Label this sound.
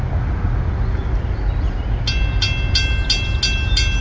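crossing bell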